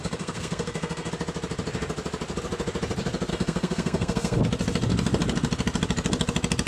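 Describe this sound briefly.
Motorstar Z200 motorcycle engine running steadily.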